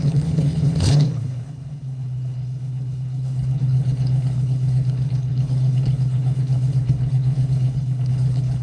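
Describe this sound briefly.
1984 Ford Mustang GT350's 5.0L V8, fed by a Holley four-barrel carburetor and breathing through headers, an H-pipe and a Flowmaster Flow FX cat-back exhaust, idling.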